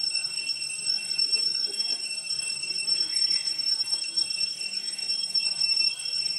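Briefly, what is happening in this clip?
A steady high-pitched drone.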